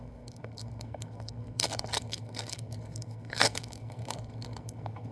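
Packaging being torn open and crinkled by hand, most likely the wrapping on a stack of game cards, with one louder rip about one and a half seconds in and another about three and a half seconds in, and light rustling and clicks between them.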